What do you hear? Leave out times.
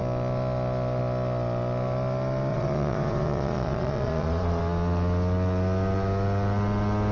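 Moped engine pulling away under way: its pitch dips briefly.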